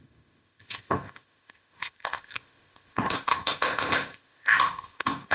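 Spoon scraping and tapping flour out of a plastic measuring cup into a bowl of egg batter: a string of short scrapes, busiest in the second half.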